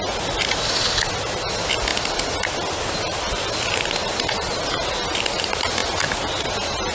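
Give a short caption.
Carving knife paring a wooden spoon by hand: short, crisp irregular clicks as the blade bites into the wood and shavings come away, over a faint steady hiss.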